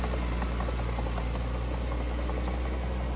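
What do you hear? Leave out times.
Komatsu D20P small crawler dozer's diesel engine running steadily as the dozer pushes a pile of soil.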